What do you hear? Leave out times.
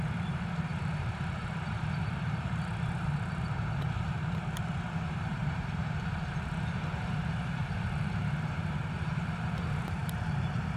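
Don-1500 combine harvester working in the field.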